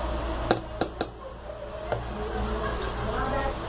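A steel spoon clinking against the cooking pot three times about a second in, while stirring thick besan kadhi at the boil. Faint voices follow in the background.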